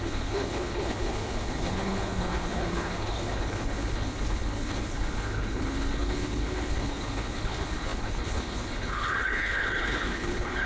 Chevaline, France - Paysage de Chevaline
Depuis la cabane n°3 Pré du trot au dessus de Chevaline. Festival des cabanes 2022. Interprétation improvisée en tant que xylophone. Non comprise dans ce son.
France métropolitaine, France, 16 August 2022